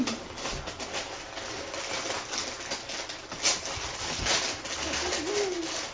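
Plastic cereal-bag liner crinkling and crackling as it is handled and pulled open, with one sharper crackle near the middle. A short hummed 'mm' at the start and again near the end.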